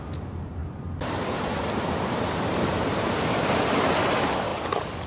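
Ocean surf on a sandy beach: the hiss of a wave washing in, starting abruptly about a second in, swelling to a peak and then easing off.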